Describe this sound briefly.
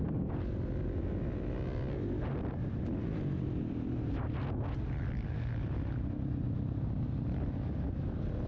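Dirt bike engine running on a trail ride, its revs rising and falling over and over with the throttle and gear changes.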